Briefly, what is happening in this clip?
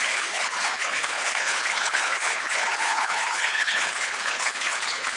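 Theatre audience applauding steadily, with a few voices calling out over the clapping.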